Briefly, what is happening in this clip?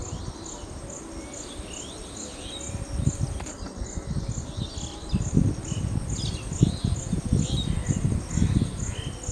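Outdoor ambience.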